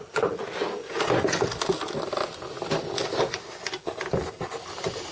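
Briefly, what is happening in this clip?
A rigid plastic box lid being handled and lifted off its case: scattered clicks, knocks and rubbing of hard plastic.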